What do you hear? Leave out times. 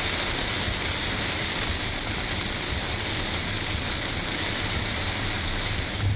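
Heavy rain falling on a car's roof and windscreen, heard from inside the cabin as a steady, even hiss with a low rumble underneath.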